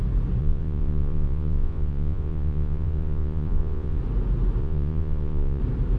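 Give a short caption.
Ford Fiesta 1.0 EcoBoost three-cylinder turbo car driving at a steady speed: an even, low rumble of engine, tyre and wind noise, with no revving or gear changes.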